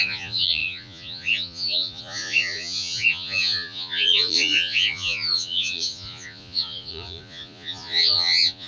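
Many caged songbirds chirping and calling at once: a dense, overlapping chatter of short high chirps and quick whistled slurs from several birds.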